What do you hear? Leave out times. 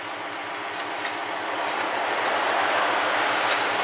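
Fairbanks-Morse H-12-44 switcher's opposed-piston diesel engine running, growing steadily louder as the locomotive approaches and passes, with wheels clicking over rail joints.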